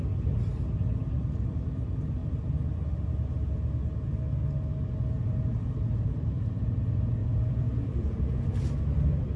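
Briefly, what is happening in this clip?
Engine and road noise heard inside a moving Scania Irizar Century coach.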